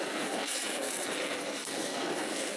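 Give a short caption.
DHC2000 oxyacetylene torch flame hissing steadily while gas-welding chromoly tubing, with occasional short crackles from the weld puddle.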